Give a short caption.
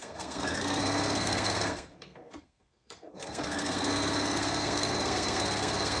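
Pfaff Creative 4.5 sewing machine stitching a folded cotton fabric collar strip: a short run that builds up speed, a pause.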